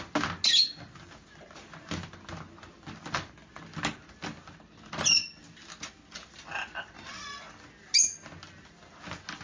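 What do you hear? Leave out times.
Macaws' beaks knocking, clicking and scraping on the hard plastic lid of a storage tub as they pry it off, with short, high parrot squawks several times.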